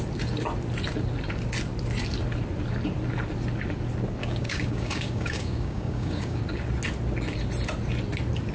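A person eating a mouthful of spicy instant noodles with cheese, reheated and a little hard: faint chewing with small wet mouth clicks scattered throughout, over a low steady hum.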